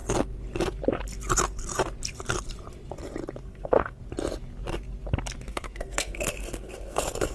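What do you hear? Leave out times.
Thin shells of clear ice being bitten and chewed.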